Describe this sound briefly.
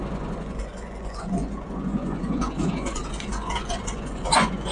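Case D tractor's four-cylinder engine.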